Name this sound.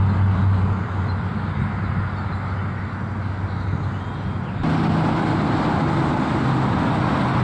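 ambient noise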